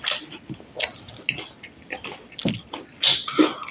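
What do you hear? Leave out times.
A person chewing mouthfuls of sauced boneless chicken wings close to the microphone.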